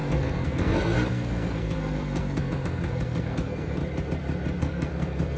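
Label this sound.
motorcycle engine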